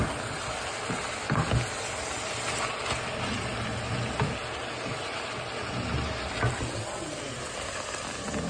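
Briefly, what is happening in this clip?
Minced-meat bolognese sauce sizzling in a steel pot while it is stirred with a wooden spoon, with a few sharp knocks of the spoon against the pot.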